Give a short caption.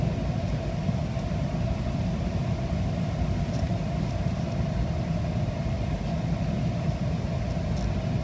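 Steady cabin noise inside a McDonnell Douglas MD-88 airliner descending on approach: a low, even rumble of airflow and the rear-mounted jet engines with a steady hum above it.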